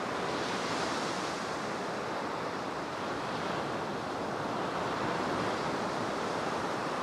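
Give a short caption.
Sea surf breaking on the shore: a continuous wash of waves.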